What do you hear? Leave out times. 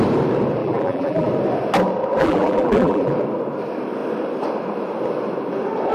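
Ice hockey play on a rink: a steady scrape and rumble of skates and rink noise.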